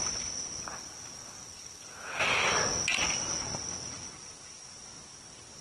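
Evening insects calling in one steady high trill. About two and a half seconds in comes a short rough scrape with a sharp click, from digging in grassy soil.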